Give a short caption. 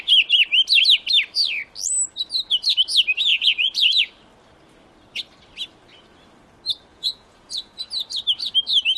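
Male house finch singing.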